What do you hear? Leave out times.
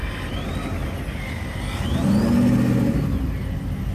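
Muscle car and hot rod engines rumbling at low speed.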